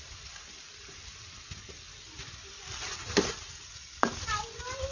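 Metal ladle stirring and scraping in a wok of soup as fresh greens are pushed in, with two sharp clanks of the ladle on the wok about three and a half and four seconds in.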